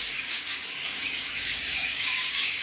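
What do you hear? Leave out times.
Newly hatched budgerigar chicks cheeping rapidly and continuously, high-pitched, as they beg while the parent feeds them.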